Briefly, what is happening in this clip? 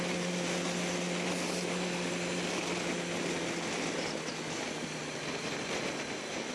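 Motorcycle engine running at a steady cruise, heard from on the bike over wind and tyre noise on a wet road. The engine note drops slightly in pitch a couple of times.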